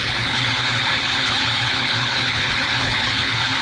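Chicken mince sizzling steadily in a frying pan, with a steady low hum underneath.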